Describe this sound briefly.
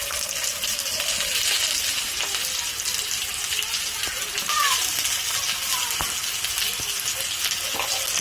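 Pumpkin pieces frying in oil in a kadai, sizzling, with a metal spatula scraping as they are stirred.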